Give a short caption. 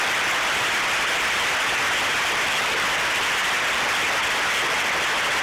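Large auditorium audience applauding steadily, so loud that the recording is overloaded into a dense hiss.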